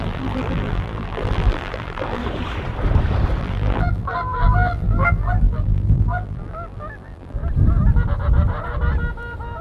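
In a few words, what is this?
goose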